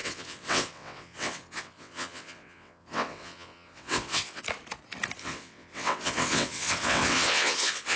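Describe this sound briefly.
A clear plastic blister pack and its cardboard backing card being torn apart and crinkled by hand, with irregular crackles and sharp clicks of the stiff plastic.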